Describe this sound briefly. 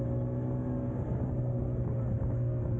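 Outboard motor of a rigid inflatable boat running steadily at cruising speed under way, a constant engine drone at an even pitch.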